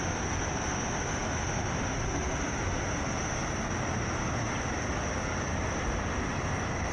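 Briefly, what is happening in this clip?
Steady outdoor wash of rushing noise with a low rumble, and a steady high insect trill above it.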